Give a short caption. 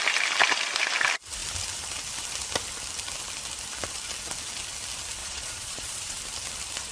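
Food frying in hot oil in a wok, sizzling with dense crackling and popping.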